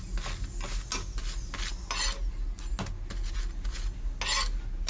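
Metal spatula pressing and scraping an oiled paratha on a non-stick tawa, in short strokes, with a sharp click of the spatula on the pan about a second in and another about three seconds in. The paratha sizzles faintly as it fries in oil.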